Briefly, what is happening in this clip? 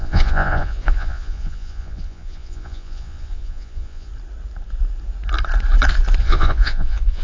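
Snowboard sliding and carving over snow, a steady scraping rush with low wind rumble on the camera microphone and a few short knocks.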